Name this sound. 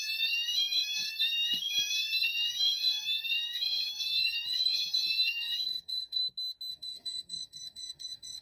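fire alarm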